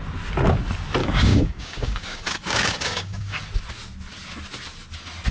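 A car door is opened, with two heavy thumps in the first second and a half, followed by a short rustle and scattered light clicks as things are handled on the seat.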